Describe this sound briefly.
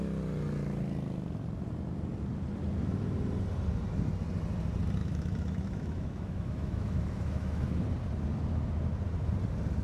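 Large touring motorcycles riding at walking pace through a tight cone weave, their engines running at low revs with the pitch wavering up and down as the throttle is worked.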